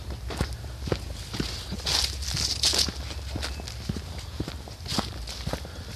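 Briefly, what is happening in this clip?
Footsteps walking along a dirt trail covered in dry leaves, the leaves crunching and crackling underfoot at walking pace, over a steady low rumble.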